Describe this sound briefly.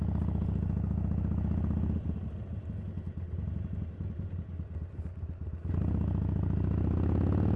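A 2016 Harley-Davidson Sportster 883 Iron's air-cooled V-twin, running through Cobra slip-on exhaust pipes. It idles with a lumpy, uneven beat.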